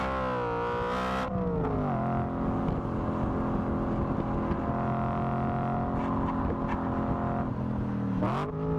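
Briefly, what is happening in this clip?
BMW E92 M3's V8 pulling hard through the revs and dropping sharply on braking and downshifts, over and over, under hard track driving. Its tyres squeal steadily through long stretches as the car slides through corners.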